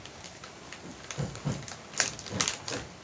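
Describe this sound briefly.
Clear plastic zip-lock bag being handled and its seal pressed shut: crinkling plastic with a string of sharp clicks.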